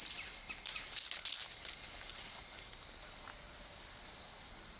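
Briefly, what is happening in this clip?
Crickets chirring in a steady, high, even drone.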